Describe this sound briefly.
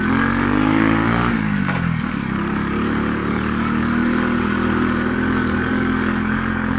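RX9 50 cc motorcycle's single-cylinder engine running as it is ridden.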